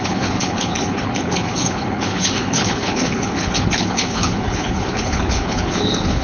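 Eating sounds: fingers mixing rice and curry on steel plates and mouths chewing, giving many small wet clicks and smacks over a steady background hum.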